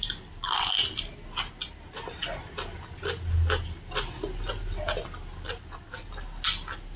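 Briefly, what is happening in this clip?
Close-up chewing of raw cucumber.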